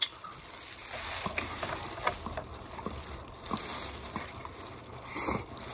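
Open-mouthed chewing and smacking of a tostada salad: soft, scattered wet clicks over a faint hiss. A fork works in the clear plastic container, and a louder short noise comes about five seconds in as a forkful goes into the mouth.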